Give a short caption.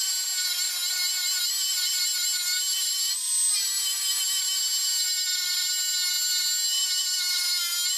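Angle grinder cutting into metal held in a vise: a high-pitched motor whine over a steady grinding hiss, the pitch shifting a little now and then as the disc bites.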